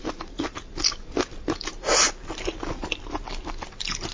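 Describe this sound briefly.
Shell of a large black tiger prawn being cracked and peeled apart by hand close to the microphone: a dense run of crackles and snaps.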